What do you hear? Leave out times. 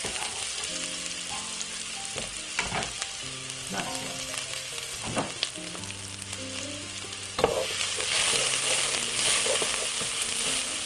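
Chopped white onion, garlic and ginger sizzling in hot oil in a pot, with occasional pops.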